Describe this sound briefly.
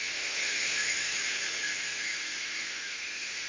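Falcon X 3-channel RC helicopter's motors and rotors whirring in flight.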